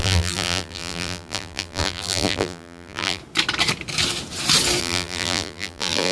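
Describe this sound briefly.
Utility knife cutting through a block of extruded polystyrene (XPS) foam board.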